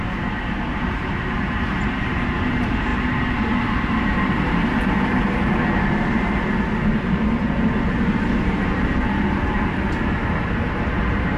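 Steady rushing roar of the ship's deck ventilation fans with a machine hum running through it, swelling a little in the middle.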